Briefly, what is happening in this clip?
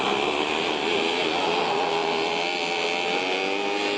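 Go-kart engine running hard and revving up and down, its pitch falling and rising several times.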